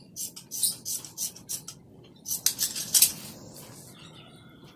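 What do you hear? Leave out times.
Large tailor's shears cutting through layers of folded fabric.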